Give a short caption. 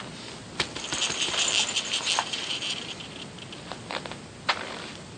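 Scattered short rustles, scrapes and soft clicks of fabric and handling.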